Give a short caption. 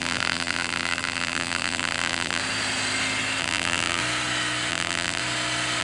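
Small gasoline engine of a roller screed running steadily as it spins the roller tube through wet concrete.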